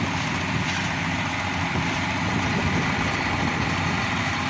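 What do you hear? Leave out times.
Bizon ZO56 combine harvester's six-cylinder diesel running steadily under load while harvesting, with the clatter of its threshing and straw-handling machinery, slowly growing louder as it approaches.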